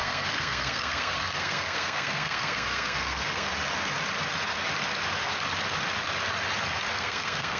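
Model train running on the layout track: a steady rolling and motor noise from the locomotive and coaches on the rails, cutting off abruptly just before the end.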